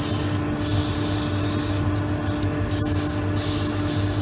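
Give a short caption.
Wood lathe running with a steady hum while hand-held abrasive paper sands a spinning wooden drawer knob, a rubbing hiss that keeps coming and going as the paper is pressed on and eased off.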